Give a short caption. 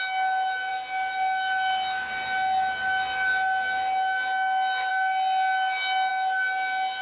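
Federal Signal 2001-SRN electromechanical rotating siren sounding its steady alert tone, one unbroken pitch held throughout while the horn turns.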